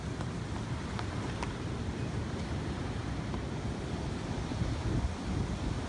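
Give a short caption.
Steady wind rush on the microphone of a moving beach land yacht, mixed with surf breaking along the shore. A few faint chirps and light ticks sit under it.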